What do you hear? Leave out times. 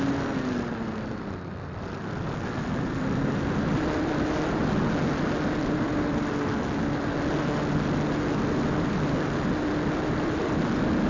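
Electric motor and propeller of an RC foam airplane running steadily in flight, heard from a camera on the plane, a steady hum over a constant rushing noise.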